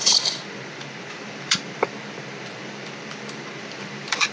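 A few sharp, isolated clicks over a faint steady hum and hiss: one less than two seconds in, a fainter one soon after, and a quick cluster near the end.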